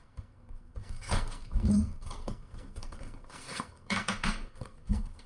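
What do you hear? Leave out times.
Hands handling trading-card boxes and a metal card tin: a string of clicks, taps and rustles of packaging.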